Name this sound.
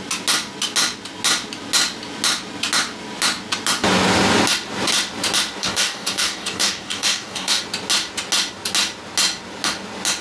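hammer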